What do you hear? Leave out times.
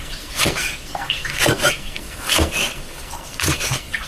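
Cleaver chopping chilies on a wooden board.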